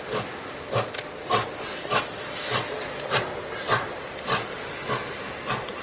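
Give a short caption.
QJ-class 2-10-2 steam locomotive hauling a loaded coal train.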